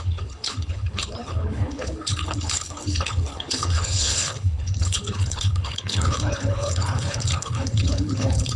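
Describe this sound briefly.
Close-miked wet chewing with lip smacks and mouth clicks, along with squelching as fingers mix rice into the kadhi on a steel plate, over a steady low hum.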